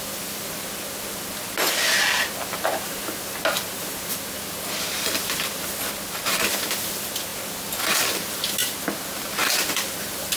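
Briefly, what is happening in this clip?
Metal spoon clinking and tapping against a plastic container and bowl while sugar is scooped and measured out: a scatter of sharp clinks, some in quick pairs.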